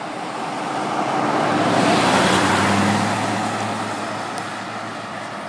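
A road vehicle driving past: a rush of tyre and engine noise with a low hum that swells, peaks about one and a half to two and a half seconds in, and fades away.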